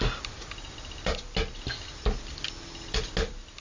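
The metal tines of an old hand-held bread-dough tool are pressed down onto paper on a tabletop to stamp texture. They make about six separate light taps, spaced irregularly.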